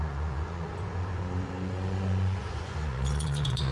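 A steady low mechanical hum and rumble, with a few low tones that change pitch now and then. A short clatter of small clicks comes near the end.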